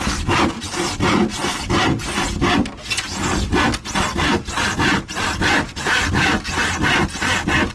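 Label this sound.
handsaw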